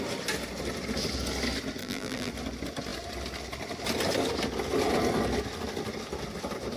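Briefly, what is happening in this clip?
Wheels of a handmade miniature wooden truck rolling and rattling over rough concrete as it is pulled along, with scattered sharp clicks and knocks.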